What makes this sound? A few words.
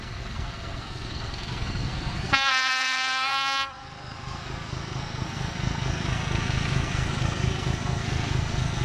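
freight train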